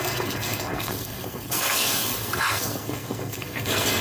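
Hot water poured from a spoon into a pan of hot caramelized sugar, splashing and hissing, with the loudest rush about two seconds in and shorter ones after.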